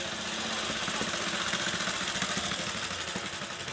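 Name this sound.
motorcycle engine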